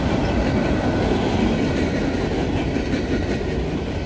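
Freight cars of a passing freight train, covered hoppers and then tank cars, rolling by close to the tracks: a steady rumble of steel wheels on the rails.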